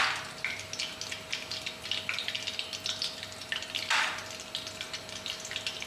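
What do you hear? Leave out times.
Whole spices sizzling and crackling in hot ghee in an aluminium pot. A steady fizz of small pops.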